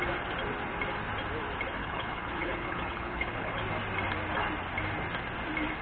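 Audible crossing signal at a traffic-light crossing ticking slowly and evenly, a little more than once a second: the slow wait tick given while the crossing shows red. Steady traffic and wind noise underneath.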